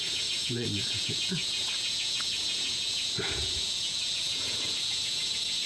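Insect chorus, a steady high-pitched trilling with a fine rapid pulse.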